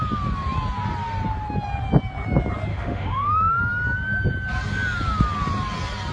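Fire engine siren wailing slowly: the tone falls, climbs back up a little after three seconds in, and falls again, over a steady low rumble of vehicle noise. A sharp knock stands out about two seconds in.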